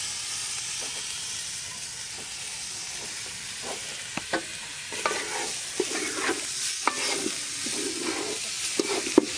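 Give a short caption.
Onions frying in oil in a large metal pot, sizzling, while a metal spoon scrapes round the pot as it is stirred.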